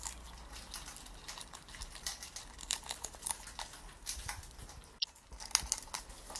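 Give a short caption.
Grey parrot cracking and chewing grain kernels with its beak: irregular sharp cracks over a continuous low crackle.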